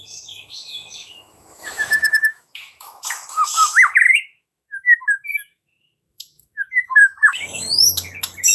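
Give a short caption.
White-rumped shama singing: a loud, varied run of short whistled phrases, quick chirps and sweeping notes, with brief pauses between phrases.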